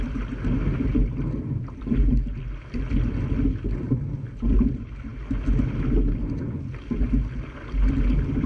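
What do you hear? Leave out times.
Water rushing along the hull of a sculling shell under way, with an uneven wind rumble on the bow-mounted camera's microphone.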